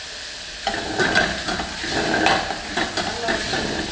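Butter sizzling hard in a very hot steel pot, stirred with a metal spoon that scrapes and clinks against the pot, the sizzle picking up about a second in.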